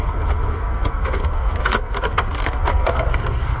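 Scattered light clicks and taps of a plastic RC car body shell being pressed onto a Traxxas Bandit VXL chassis by hand, over a steady low background rumble.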